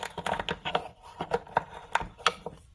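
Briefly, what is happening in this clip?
Wooden pestle crushing white peppercorns in a small mortar.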